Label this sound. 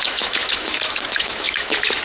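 liquid pouring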